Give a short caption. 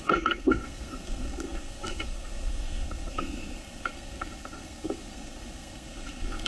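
Light metallic clicks and taps of a Master Lock Magnum combination padlock being handled.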